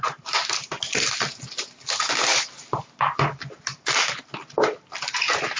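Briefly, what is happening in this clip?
Packs of 2018-19 Upper Deck Ice hockey cards being torn open by hand, their wrappers crinkling, while the cards are flicked and shuffled.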